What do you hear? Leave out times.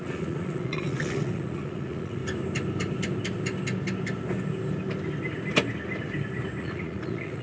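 Steady outdoor background noise with a low hum and faint bird chirps.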